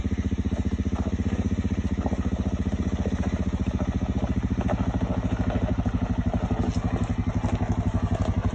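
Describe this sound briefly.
A 2011 Honda Rancher ES ATV's single-cylinder engine running at low revs as the quad crawls down a rocky washout, with scattered clicks and knocks of rock under the tyres.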